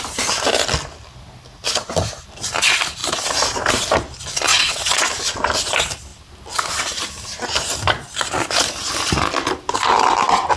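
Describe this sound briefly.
Glossy photobook pages being turned and flipped by hand: irregular paper swishes and rustles, a few of them louder than the rest.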